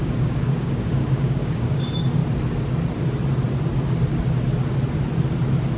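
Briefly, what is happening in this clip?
A steady low background hum.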